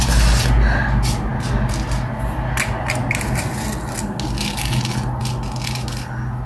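Loose plastic sequins being sprinkled by hand onto a card, with light, irregular ticks and rustles as they drop and are pushed around, plus clicks from turning the lid of a divided plastic sequin container. A steady low hum lies underneath.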